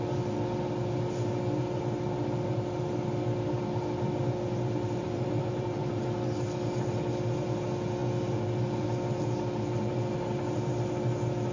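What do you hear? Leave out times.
Small lathe motor running at a steady speed with an unchanging whine and hum, spinning a resin pen blank.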